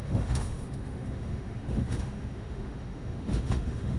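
Inside the cabin of a Suzuki car on the road: a steady low rumble of engine and road noise, with a few short knocks.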